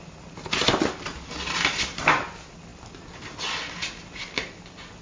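Paper rustling as the pages of a printed booklet are handled and turned, in several short rustles with quiet between them.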